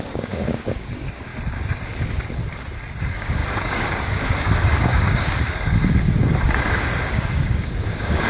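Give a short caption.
Wind buffeting the microphone of a camera carried while skiing downhill, in gusty low rumbling swells, over the steady hiss of skis sliding on groomed snow.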